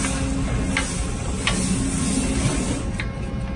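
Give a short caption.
A few scattered light clicks of a T-handle hex key turning and reseating in the pump housing bolts as they are snugged down by hand, over a steady low hum.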